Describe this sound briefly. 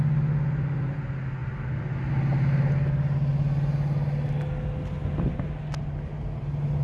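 Ford Mustang GT's 5.0 Coyote V8 with a resonator- and cat-deleted exhaust, pulling hard with a loud, steady exhaust note.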